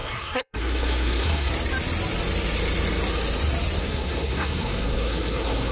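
A short vehicle horn toot right at the start. After a brief dropout, steady road-traffic noise with a low rumble follows.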